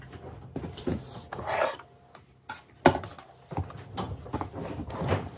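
Fabric rustling and light knocks as cloth items and a canvas tote bag are picked up and moved about, with a sharp knock about two and a half seconds in.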